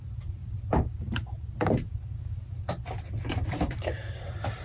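Handling noise of objects being moved about close to the microphone: a run of clicks and knocks, with two louder knocks about one and two seconds in, over a steady low hum.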